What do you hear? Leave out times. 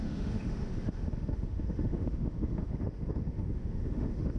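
Wind rushing over the microphone of a BMW C-Evolution electric scooter in motion.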